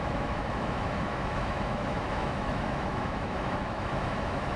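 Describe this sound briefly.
A car ferry's diesel engines and funnel exhaust running steadily while the ship manoeuvres, a loud, even drone with steady hum tones.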